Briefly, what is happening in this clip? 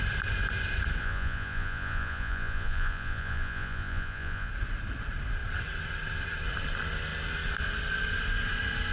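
Yamaha FZ6R 600cc inline-four motorcycle engine running steadily on the move, heard with wind and road noise.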